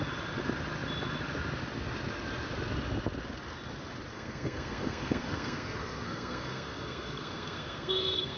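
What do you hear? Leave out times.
Motorcycle running on the move through city traffic.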